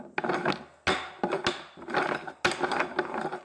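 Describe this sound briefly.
Upturned bowls being slid and shuffled around on a tabletop by hand.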